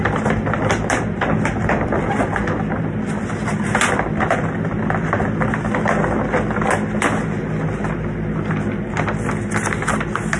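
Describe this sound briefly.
Poster wrapping crinkling as it is handled.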